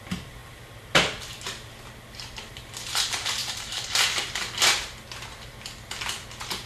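Hockey trading cards being handled and shuffled through at a table: a series of irregular sharp crackles and rustles, the loudest a single crack a little over a second in, then denser flurries in the middle and near the end.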